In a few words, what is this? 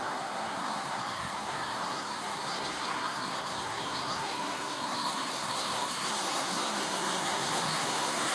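birds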